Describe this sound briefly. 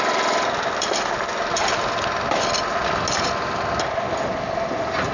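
A small engine running steadily.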